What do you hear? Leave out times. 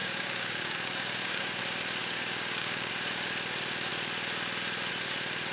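Small gasoline lawnmower engine running steadily.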